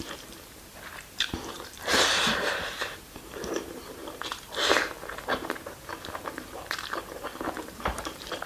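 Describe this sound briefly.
Close-miked eating sounds: chewing and mouth smacking on mouthfuls of basmati rice with spicy mutton curry, eaten by hand, coming in uneven bursts of small clicks.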